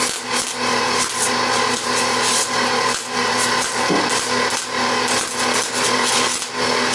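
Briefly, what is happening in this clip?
Wire-feed welder arc crackling and sputtering as a steel nut is welded onto a seat-belt reinforcing plate.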